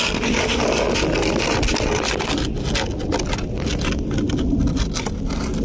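Cat eating: irregular clicks and scrapes of chewing food, over a steady low rumble.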